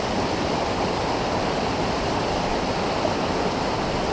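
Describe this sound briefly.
Mountain stream rushing steadily over rocks and small cascades.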